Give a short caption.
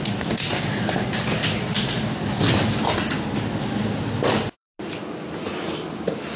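Cardboard carton being torn open by hand: a series of irregular ripping and tearing sounds of corrugated cardboard and packing tape.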